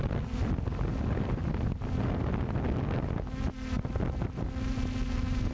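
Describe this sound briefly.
Electric motors and propellers of an FPV drone, heard through its onboard camera, whining with several steady tones, with wind buffeting the microphone.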